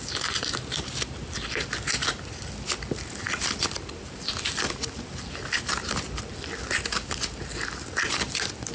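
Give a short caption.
Soft coloured clay being pushed and peeled out of a silicone mold and a clear plastic mold over a tray of slime: irregular sticky crackles, light clicks and tearing sounds.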